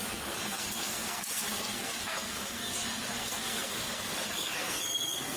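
Steady rushing noise of large aluminium idli steamers venting steam over gas burners, with a short high ringing tone about five seconds in.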